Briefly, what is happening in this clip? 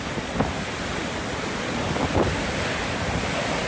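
Rough surf breaking and washing up the beach, a steady rush of churning water, with wind noise on the microphone and several short sharp pops through it.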